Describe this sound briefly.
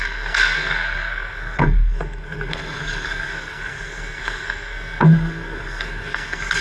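Ice hockey play near the net: sharp clacks of sticks and puck.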